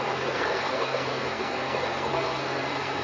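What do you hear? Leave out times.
Pontoon boat under way: its outboard motor running with a steady low hum, under a constant rush and trickle of water along the pontoons.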